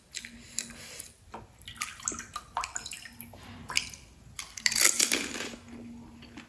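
Close-miked eating of a pani puri: wet splashing and dripping as the puri is dipped into the spiced water, then a loud crunching, slurping bite and chewing of the crisp shell full of liquid, most intense about four and a half to five and a half seconds in.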